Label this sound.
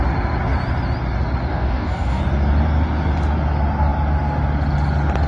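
jet engine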